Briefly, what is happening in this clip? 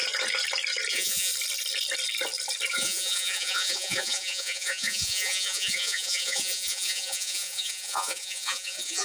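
Raw potato pieces sizzling in hot oil in a pressure cooker as they are added to fry, with scattered pops and crackles.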